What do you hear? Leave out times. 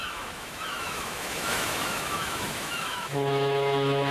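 Ocean surf washing with gulls giving short falling cries.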